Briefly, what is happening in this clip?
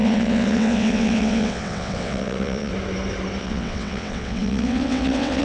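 Motor of an Aquacraft Lucas Oil 29-inch RC catamaran boat running at part throttle with a steady hum.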